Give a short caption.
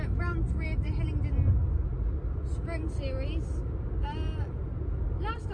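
Steady low rumble of a car's road and engine noise heard inside the cabin, under a voice talking.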